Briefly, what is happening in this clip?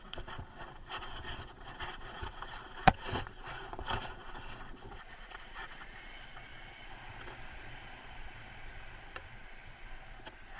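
Wind rushing over an action camera's microphone as a tandem paraglider launches and climbs, with scraping and knocking of the harness and risers against the camera.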